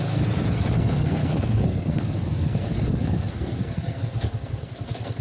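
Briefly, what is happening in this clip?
Yamaha sport motorcycle engine running as the bike is ridden slowly, heard from the rider's seat.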